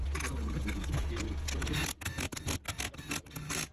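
A quick, irregular series of sharp clicks and knocks from parts and tools being handled during reassembly of a CVT transmission, starting about one and a half seconds in. Before that there is only a low steady hum.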